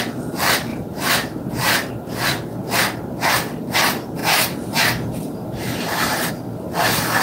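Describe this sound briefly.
A pet brush stroking through a Jindo dog's coat.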